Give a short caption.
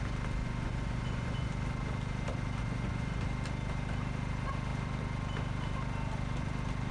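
A steady low mechanical hum, even throughout, with a few faint taps.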